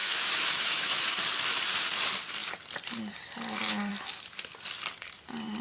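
Clear plastic and bubble-wrap packing crinkling as it is handled and pulled about in a cardboard box, loud for the first two seconds or so, then softer rustling.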